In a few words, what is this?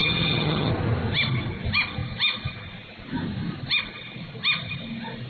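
gull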